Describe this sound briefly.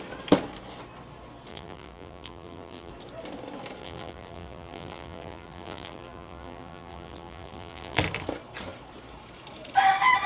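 Hands washing mussels in a plastic basin of water in a stainless steel sink.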